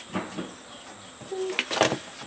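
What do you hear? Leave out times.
Scattered small clicks and taps of hands and tools working cotton into a bird skin during specimen preparation.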